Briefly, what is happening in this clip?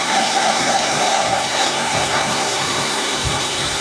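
Porter-Cable trim router running on a CNC router, its quarter-inch end mill cutting a slot in a block of aluminium.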